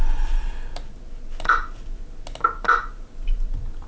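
Short, sharp clicks of pieces being moved on an online chess board in a fast game: one a little under two seconds in, then two in quick succession near three seconds.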